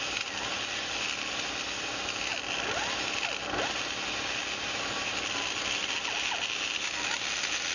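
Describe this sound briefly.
Die grinder spinning a burr against aluminum, grinding the exhaust port and valve guide boss of an aluminum small-block Chevy cylinder head.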